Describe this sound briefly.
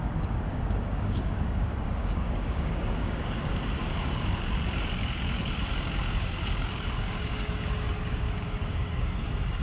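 Road traffic: cars and buses running in slow, heavy traffic, a steady engine rumble and road noise.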